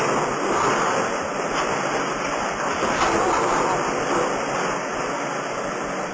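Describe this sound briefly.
Excavator with a demolition grapple running steadily while it tears into building rubble, with sharp crashes of breaking and falling debris several times.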